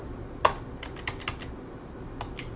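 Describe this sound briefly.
Computer keyboard keys tapped in an irregular run of light clicks, with three louder strokes, as code is edited.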